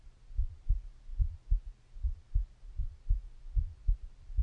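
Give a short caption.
A person's heartbeat picked up through the belly: a steady, regular run of low, dull thumps.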